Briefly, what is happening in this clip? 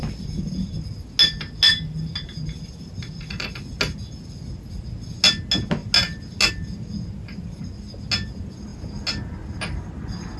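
Sharp glassy clicks at irregular intervals, about a dozen.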